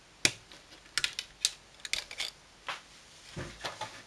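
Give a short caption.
Irregular small clicks and taps of snap-together circuit-kit parts and metal alligator clips being handled and connected on a plastic base grid.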